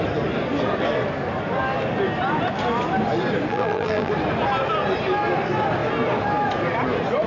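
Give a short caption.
Spectators at a track meet chattering: a steady babble of many overlapping voices, with no single voice clear enough to make out words.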